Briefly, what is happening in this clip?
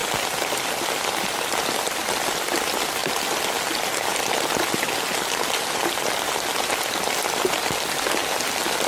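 Steady rain: a dense, even hiss dotted with the ticks of single drops.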